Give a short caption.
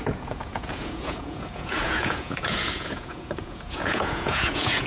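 Hands working plastic car interior trim at the door frame: scattered small clicks and taps between rustling scrapes as a trim piece is maneuvered back into place.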